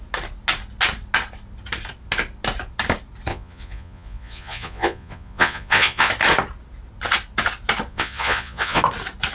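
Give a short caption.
Tarot deck shuffled overhand by hand.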